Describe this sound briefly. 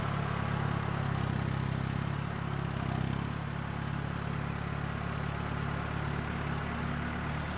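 Four-wheel-drive Mahindra tractor's diesel engine running steadily as the tractor works loose dirt with a rear box blade.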